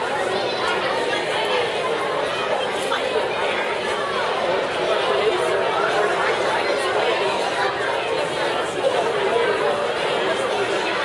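Crowd chatter: many adults and children talking at once in a large hall, a steady hubbub of overlapping voices.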